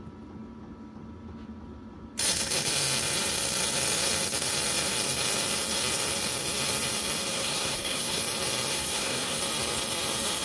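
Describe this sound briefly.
Electric arc welding with a small HZXVOGEN welder running on 110 volts.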